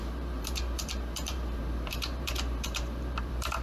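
Outemu Blue clicky mechanical switches (Cherry MX Blue clones) on an EagleTec KG010 keyboard being pressed one key at a time. Each keystroke makes a sharp tactile click, about a dozen irregular clicks with a louder cluster near the end, over a faint steady low hum.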